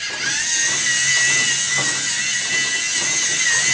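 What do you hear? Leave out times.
LEGO Mindstorms NXT servo motors whining through their gears as the small robot car drives and steers: short stop-start bursts first.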